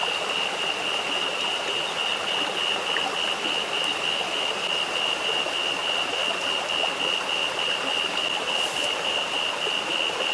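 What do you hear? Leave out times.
A stream running steadily.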